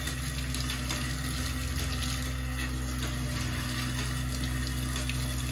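Franke TE 75 kitchen-sink waste disposal unit running with a steady motor hum, while tap water pours into the sink and down through the disposer.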